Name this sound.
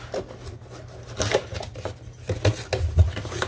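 cardboard box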